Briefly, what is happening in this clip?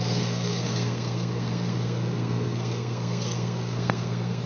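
Steady low electrical hum with an even hiss.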